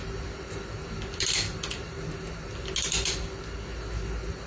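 Ratchet wrench on the crankshaft balancer bolt of a small-block Chevy clicking in two short quick runs about a second and a half apart, as the engine is turned slowly clockwise by hand.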